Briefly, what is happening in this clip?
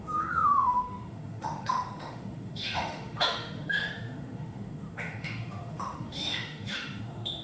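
African grey parrot whistling and calling: a run of short whistled glides, some rising and some falling.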